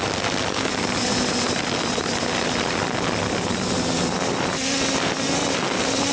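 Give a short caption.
3DR Solo quadcopter's motors and propellers, heard from its own onboard camera.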